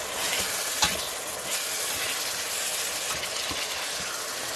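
Chicken pieces sautéing in a stainless steel pot, a steady sizzle and hiss, with one sharp click about a second in.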